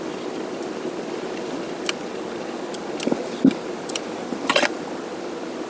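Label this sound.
pen on paper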